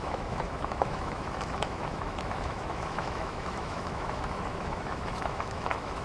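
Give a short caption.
Vehicle driving over a rough dirt road: a steady rumble of tyres and road noise, with irregular sharp clicks and pops of gravel and debris under the wheels.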